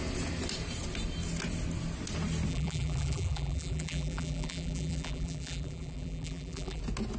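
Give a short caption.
Irregular light clicks and small snaps of plastic as fingers press and work along a laptop's white plastic screen bezel, over a steady low rumble.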